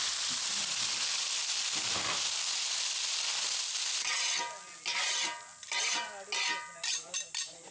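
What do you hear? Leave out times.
Squid rings frying in oil on a flat tawa griddle, a steady sizzle.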